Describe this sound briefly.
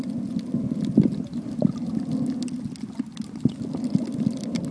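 Muffled underwater ambience heard through a waterproof camera housing.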